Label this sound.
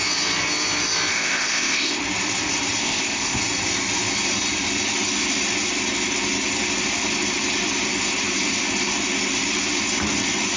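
table saw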